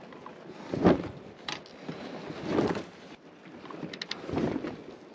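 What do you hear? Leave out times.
Water rushing and splashing along the hull of an Alberg 30 sailboat moving slowly under sail.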